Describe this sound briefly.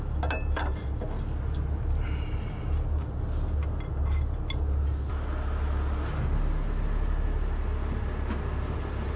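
Heavy rotator tow truck's diesel engine running steadily.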